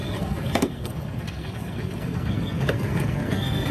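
Steady low rumble of street traffic, with a few light clicks about a second in and again near three seconds.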